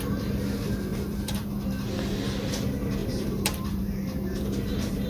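Merkur slot machine playing spins, with sharp clicks a second or two apart over a steady low hum.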